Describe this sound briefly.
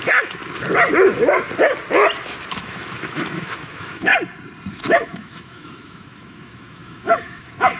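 Dogs barking in short bursts while they chase and play.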